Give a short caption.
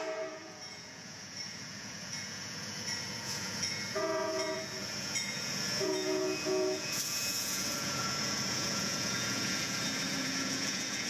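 Amtrak passenger train passing.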